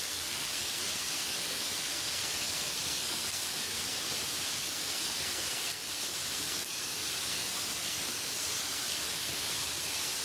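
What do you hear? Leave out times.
Rain heard during a drive on a wet road: a steady, even hiss with no pitch, with one or two brief small dips.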